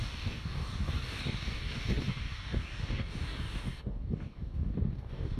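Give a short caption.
A cordless drill with a long auger-style bit runs steadily, boring a hole into the ground.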